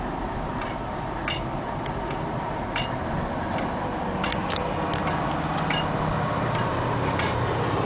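Antique Vienna regulator wall clock movement ticking: short, sharp ticks of the pendulum escapement at spaced intervals, with a low rumble building in the background in the second half.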